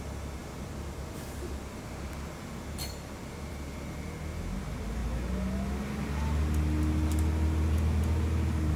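A 2004 city bus heard from inside the passenger cabin: a steady low engine and drivetrain rumble, which picks up about five seconds in as the engine revs and a whine rises in pitch while the bus accelerates, growing louder. There is a brief click about three seconds in.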